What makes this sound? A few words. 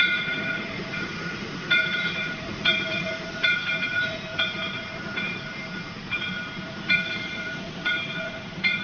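bell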